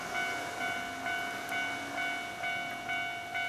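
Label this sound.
crossing bell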